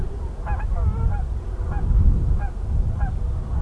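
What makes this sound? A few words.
geese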